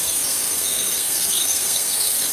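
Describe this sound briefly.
Evening outdoor ambience by a forest pond.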